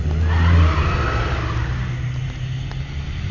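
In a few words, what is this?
car engine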